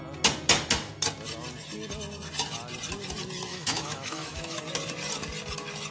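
Wire balloon whisk beating eggs in a bowl: rapid, steady clicking and scraping of the wires against the bowl, with a few louder clacks in the first second and a half.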